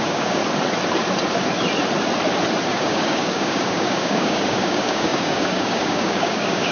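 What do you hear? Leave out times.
Steady rushing of a stream running over rocks.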